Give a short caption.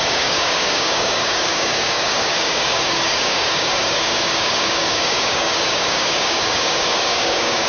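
Fitzmill Model DKAS012 stainless steel hammer mill running loud and steady as its fixed knife/impact blades grind dog food.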